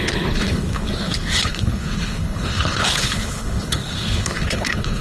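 Spinning rod and reel being cast and handled: a louder swish about three seconds in, then a run of small sharp clicks from the reel, over a steady low rumble.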